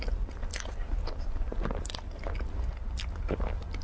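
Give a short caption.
A person biting and chewing crumb-coated fried balls.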